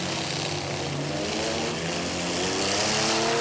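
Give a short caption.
Several demolition-derby trucks' engines revving hard at once, their pitches rising and falling as they accelerate and spin their wheels in deep mud.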